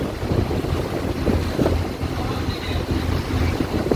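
Vehicle ferry's engines running with a steady low drone, heard inside the passenger cabin, with wind buffeting the microphone.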